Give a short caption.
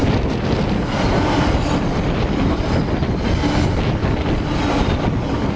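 Container wagons of an intermodal freight train rolling past at speed close by: a loud, steady rumble of wheels on rail.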